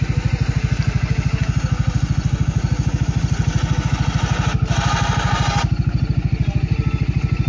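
ATV engine idling with a steady, rapid pulsing beat. About four and a half seconds in, a higher-pitched whine sounds over it for about a second.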